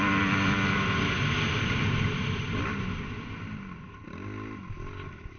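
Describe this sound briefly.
Suzuki RM-Z250 four-stroke single-cylinder dirt bike engine under hard throttle, its pitch climbing and falling again and again as the rider accelerates, shifts and backs off over rough ground.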